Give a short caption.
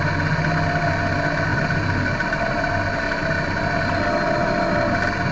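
Steady electric-motor whirr and hum of a radio-controlled model submarine's drive, picked up from inside the hull.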